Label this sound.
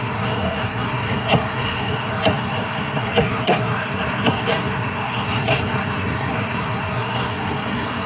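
knife whittling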